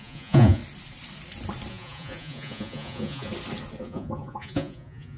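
Water running from a tap into a sink, shut off about three and a half seconds in, with a thump about half a second in and a few light knocks after the water stops.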